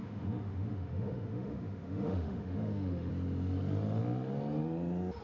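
A motorcycle engine running and accelerating, its pitch climbing over the last second and a half, then cutting off suddenly just before the end.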